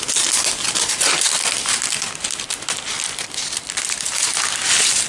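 Foil and plastic packets of diamond-painting drills crinkling and rustling in the hands, in an irregular run of crackles.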